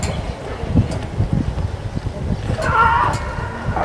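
A few faint knocks, then about three seconds in a short, drawn-out shout from a person's voice.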